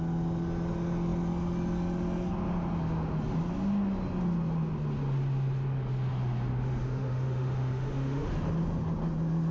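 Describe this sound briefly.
BMW 318ti Cup race car's four-cylinder engine running hard at high revs. Its pitch holds steady for long stretches and jumps abruptly at gear changes.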